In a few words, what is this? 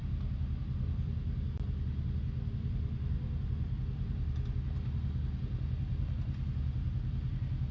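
UTV engine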